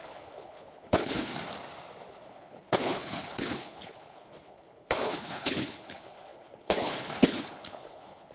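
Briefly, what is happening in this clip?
World Class 'Money Box' 200-gram consumer fireworks cake firing its shots in sequence.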